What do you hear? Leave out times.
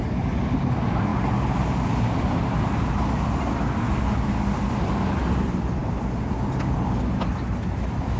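Steady low rumbling outdoor background noise, with a few faint sharp pops scattered through it.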